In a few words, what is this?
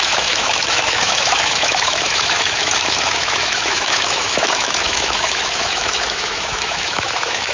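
creek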